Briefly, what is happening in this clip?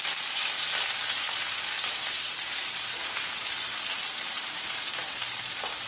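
Chopped red onions frying in hot oil in a non-stick kadai: a steady sizzle, with a wooden spatula stirring and now and then scraping or tapping the pan.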